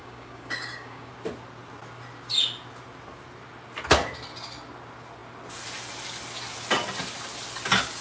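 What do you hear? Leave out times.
Kitchen clatter: scattered knocks and clinks of dishes and utensils.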